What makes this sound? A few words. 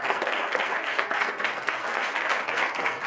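applause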